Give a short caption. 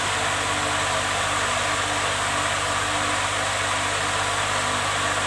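Steady, even background hiss with a low hum underneath, unchanging throughout.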